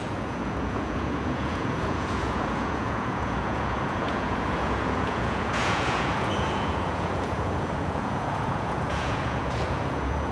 Poznan, Piatkowo district, parking lot of Makro wholesale outlet - parking lot
walking around cars the parking lot. shoppers moving around with shopping trolleys, unloading goods, cars arriving and leaving, phone conversations.
Poznan, Poland, 13 March